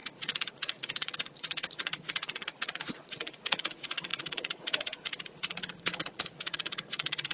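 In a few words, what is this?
felting needle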